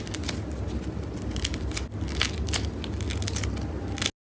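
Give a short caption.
Hands squishing and pulling slime, with sticky clicks and crackles.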